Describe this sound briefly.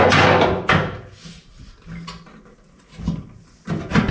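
A new steel floor pan half and outrigger being shifted and clamped together with locking C-clamp pliers: a run of knocks, thunks and sheet-metal rattles.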